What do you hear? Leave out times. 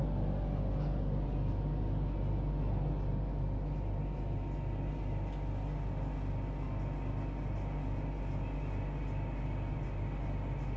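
Steady low machine hum inside an enclosed, air-conditioned Ferris wheel gondola.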